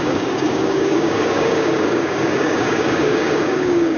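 Off-road 4x4's engine revving hard under load as it drives up out of a muddy rut, the revs wavering around a high pitch and dropping about four seconds in.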